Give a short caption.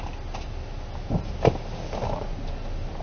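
Ford Edge V6 engine running at low revs, a steady low rumble heard from inside the cabin.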